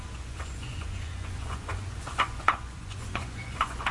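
A handful of light, irregularly spaced clicks as a new spin-on oil filter is turned by hand onto its threaded mount, over a low steady hum.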